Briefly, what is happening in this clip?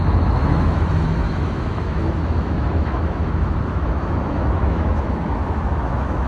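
Steady rumble of road traffic at a busy city-street tram stop.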